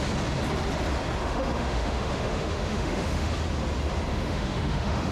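Freight cars of a CSX manifest train rolling past at speed: a steady, loud rumble and rattle of steel wheels on the rails.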